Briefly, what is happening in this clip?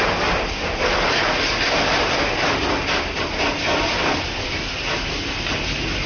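Water spraying from a garden hose nozzle onto a car's body and wheel, a steady hiss of spray with splashing.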